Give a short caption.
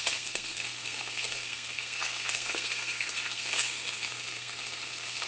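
Steady sizzling hiss with scattered crackles, over a low steady hum.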